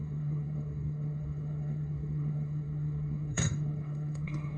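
A single sharp glass clink about three and a half seconds in, as a wine glass is set down on a hard surface, over a steady low hum.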